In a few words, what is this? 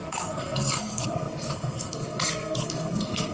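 cutlery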